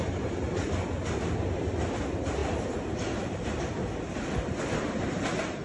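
London Underground tube train pulling out of the platform and running into the tunnel: a steady low rumble with a regular clicking of wheels over rail joints, easing off a little near the end as the last carriage leaves.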